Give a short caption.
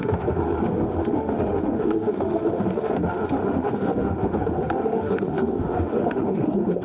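Muffled underwater noise picked up by a submerged camera: a steady low rumble of moving water with fine crackling throughout.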